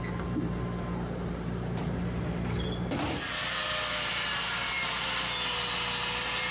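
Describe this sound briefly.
Steady low machine hum with a few sharp knocks at the hoof-trimming chute.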